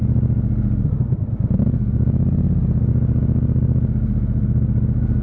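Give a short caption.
Triumph 1200 cc parallel-twin motorcycle engine running steadily at low revs, its note dipping and swelling as the throttle is worked at low speed.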